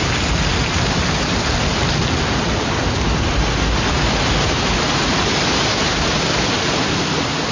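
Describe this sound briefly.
Wind blowing through autumn trees, with dry leaves rustling in a steady hiss.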